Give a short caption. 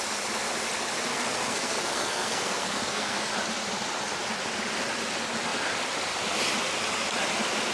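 Small rocky forest brook running steadily over stones: a constant rush of water.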